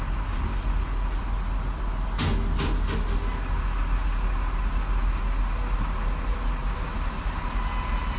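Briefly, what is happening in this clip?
A stopped vehicle's engine idling, heard from inside the cabin as a steady low rumble.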